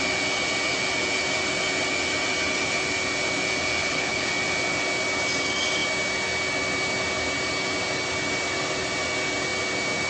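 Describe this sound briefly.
Bandsaw running steadily with a narrow scroll blade, cutting through a block of wood: a constant motor-and-blade noise with a faint steady whine.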